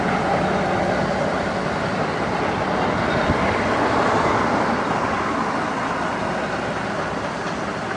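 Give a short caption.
Diesel-hauled heritage passenger train running.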